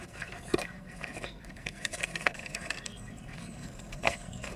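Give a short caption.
Slate pencils clicking and clattering against one another and the steel basin as they are gathered and lifted out of the water in handfuls.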